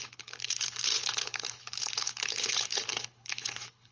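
Plastic wrapper of a Panini Contenders football card pack crinkling and tearing as it is opened by hand, a dense run of crackles that stops shortly before the end.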